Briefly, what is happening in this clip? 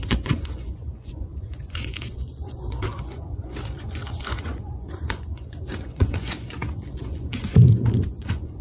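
Hands handling a white cardboard watch box: a paper security seal peeled off with light tearing and crinkling, plastic wrap rustling, and scattered taps and clicks.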